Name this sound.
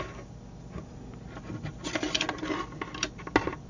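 cable handling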